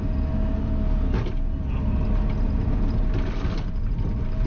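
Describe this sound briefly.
Bobcat E42 mini excavator running and working, heard from inside its cab: a loud, steady engine rumble with a constant whine over it.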